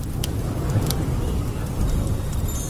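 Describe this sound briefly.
Layered room ambience: a low steady rumble under irregular small crackles and clicks.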